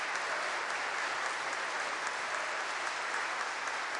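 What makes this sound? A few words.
applause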